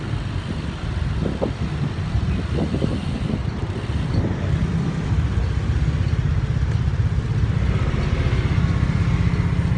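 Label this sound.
traffic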